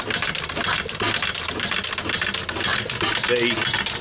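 1911 Tangye AA petrol stationary engine running: a quick, dense clatter of clicks from its valve gear and moving parts, with a heavier beat about every two seconds.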